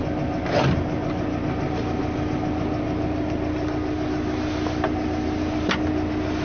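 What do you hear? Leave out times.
GAZ Gazelle's 2.9-litre inline-four, 8-valve engine idling steadily, heard from inside the cab.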